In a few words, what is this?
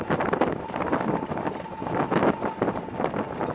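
horse hooves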